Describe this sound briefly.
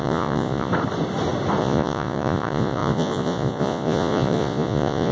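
Passenger train running at speed, its wheels clattering over the rail joints with the rumble of the coaches, heard from an open coach door while the train passes through a rock tunnel.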